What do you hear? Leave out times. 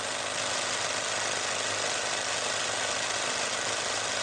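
Steady mechanical running noise: an even hiss over a low, constant hum, unchanging throughout.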